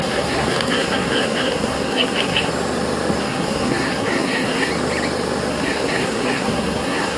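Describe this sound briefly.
Outdoor ambience.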